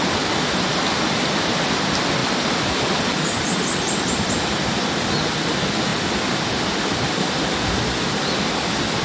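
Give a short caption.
Shallow rocky stream running steadily over stones.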